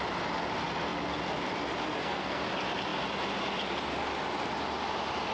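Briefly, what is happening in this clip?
Heavy diesel trucks and road traffic driving past: steady engine and tyre noise, with engine notes that rise and fall as the vehicles change speed.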